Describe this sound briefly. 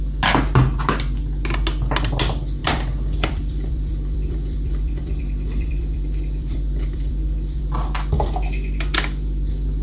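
Screwdriver unscrewing the case screws of a lever mortice lock.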